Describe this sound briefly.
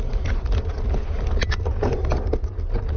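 Wind buffeting a bike-mounted action camera on a rough dirt trail descent: a constant deep rumble, with frequent knocks and rattles as the bike jolts over the ground.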